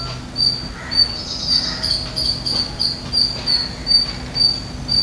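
A cricket chirping in a steady rhythm, about two short high chirps a second, over a faint low electrical hum.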